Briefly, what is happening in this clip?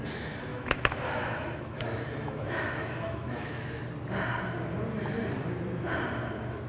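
A woman breathing hard from exertion.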